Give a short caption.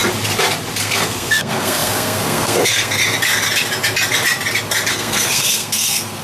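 Irregular light clinks and clatter of metal kitchenware: ingredients being taken from stainless steel prep containers and laid into a stainless steel stew pot.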